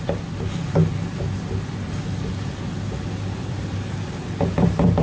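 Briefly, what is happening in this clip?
Black spatula knocking against a dark nonstick pan while stirring dal into bubbling water and masala: a few single knocks.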